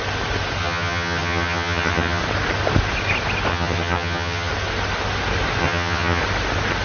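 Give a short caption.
Steady hiss of an old film soundtrack.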